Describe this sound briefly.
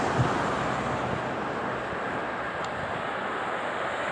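Distant jet airliner engine noise, a steady roar.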